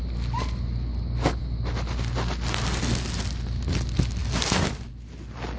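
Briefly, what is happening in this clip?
Rustling and crinkling handling noise from a phone held close to carpet, with a few sharp clicks over a steady low hum.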